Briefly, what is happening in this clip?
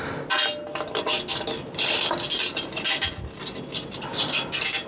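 Irregular metal clinks, taps and rattles as the parts of a thirty-year-old Ridge Runner mountain bike are handled during disassembly.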